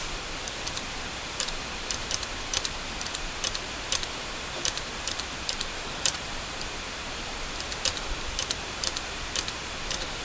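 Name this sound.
computer keyboard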